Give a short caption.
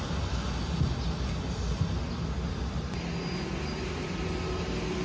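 Steady low rumble of a vehicle.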